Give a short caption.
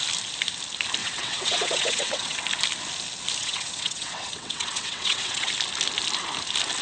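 Water from a garden hose pouring and splashing onto vegetables in a metal wheelbarrow.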